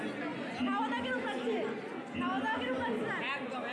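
Speech only: several people talking at once in a crowd.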